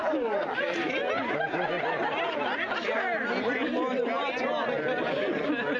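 Several people talking over one another in a steady chatter of voices, as a small crowd of guests reacts to a joke.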